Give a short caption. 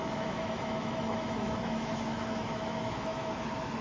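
Steady machine hum and fan noise, with a constant pitched tone over an even hiss, from the UV laser marking machine's cooling fan while it stands idle after marking.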